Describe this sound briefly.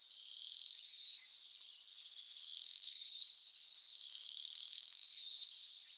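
Insects calling.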